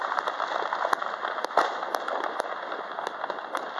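Distant fireworks and firecrackers going off all around: many irregular, sharp pops and bangs over a steady crackling haze.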